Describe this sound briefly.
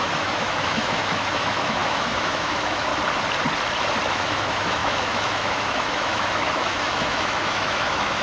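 Steady rush of flowing water.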